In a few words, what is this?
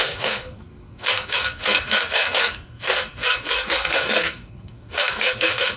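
ratchet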